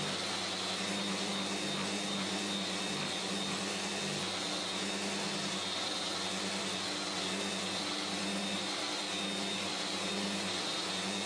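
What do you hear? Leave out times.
Festool Rotex RO 125 dual-action sander running in rotary disc mode with 80-grit paper on a hard pad, grinding down a rough hardwood surface, while the dust extractor draws through its hose at full suction. A steady high whine over a low hum, changing slightly as the sander is pushed across the wood.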